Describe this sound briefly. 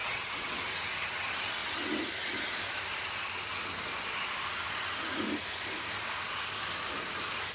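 Gravity-feed air spray gun hissing steadily as it sprays clear coat onto a car door.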